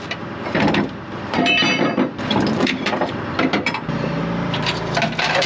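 Chain binder on a flatbed trailer being released with a cheater pipe: a string of sharp metal clanks and knocks, one ringing about one and a half seconds in, as the binder lever and tie-down chain come loose.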